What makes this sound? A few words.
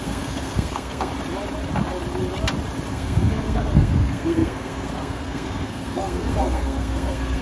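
fire engine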